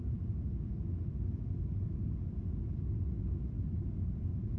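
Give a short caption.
Steady low rumble of airflow and engine noise inside the economy cabin of a Boeing 777-300ER in flight.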